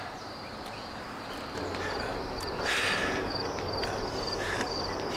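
Cricket chirping in a regular, evenly spaced high-pitched pulse that comes in about one and a half seconds in, over a steady background hiss. A brief louder rush of noise about two and a half seconds in.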